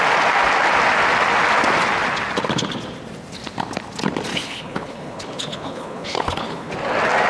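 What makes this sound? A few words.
tennis ball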